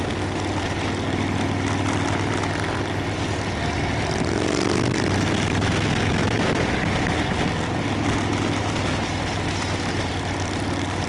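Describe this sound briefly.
Motorcycle engine running during a ride.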